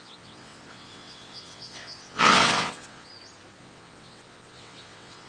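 A horse whinnies once, briefly, about two and a half seconds in.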